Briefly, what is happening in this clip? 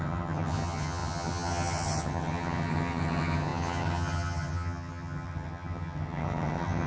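City buses and other traffic passing on a street.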